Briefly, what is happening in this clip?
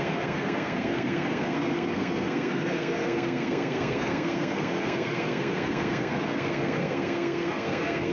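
Vande Bharat Express electric train set standing at the platform, its on-board equipment giving off a steady hum with a constant mid-pitched tone, over a background of voices.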